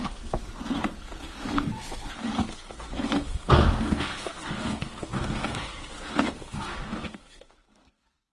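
A horse chewing its feed while being brushed: brush strokes over the coat mixed with steady munching, with one louder knock a little before the middle. The sound fades out near the end.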